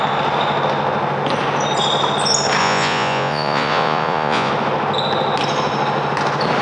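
Basketball game sounds: sneakers squeaking in short high chirps on the court floor and a basketball bouncing in occasional knocks, over a steady hum.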